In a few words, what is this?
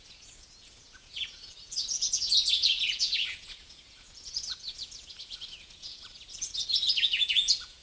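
songbird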